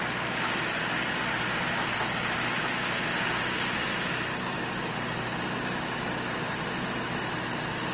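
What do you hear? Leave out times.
Mahindra 475 tractor's four-cylinder diesel engine running steadily, driving the hydraulics of a rear-mounted backhoe as it digs and lifts soil.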